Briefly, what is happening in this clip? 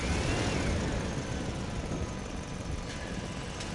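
Truck engine running at low speed while manoeuvring, with a whine that rises and falls in pitch several times as it speeds up and slows down.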